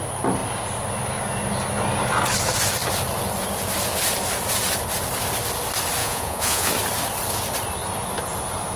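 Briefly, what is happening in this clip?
A cardboard box being cut open and unpacked by hand: flaps and cardboard scraping and folding, with plastic packing crinkling and scattered sharp knocks and clicks. A steady high insect drone runs underneath.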